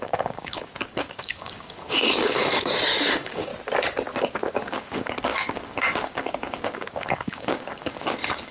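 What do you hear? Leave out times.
Close-miked chewing of a mouthful of kimchi cream fried rice: a dense run of quick, moist mouth clicks.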